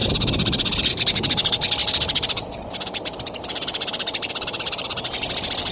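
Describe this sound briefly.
A chorus of frogs trilling in fast, even pulses.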